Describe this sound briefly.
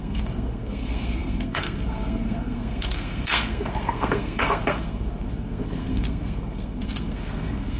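Scattered small clicks and taps of hand tools and tiny parts being handled on an opened smartphone, about a dozen in all.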